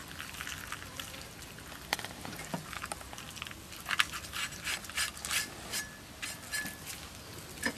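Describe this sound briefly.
Hands pulling the guts and flesh out of a gutted snakehead fish on a wooden chopping board: irregular wet crackles and sharp clicks.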